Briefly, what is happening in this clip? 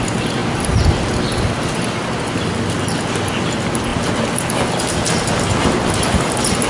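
Hoofbeats of an American Quarter Horse gelding loping on soft arena dirt: dull thuds and scattered clicks over a steady hiss.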